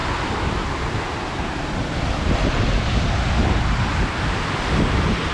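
Steady rushing of a waterfall cascade, with wind buffeting the microphone in an uneven low rumble.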